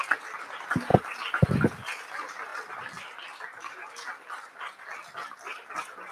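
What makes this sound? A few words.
applause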